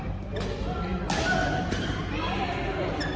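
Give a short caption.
Badminton rackets striking the shuttlecock several times in a doubles rally.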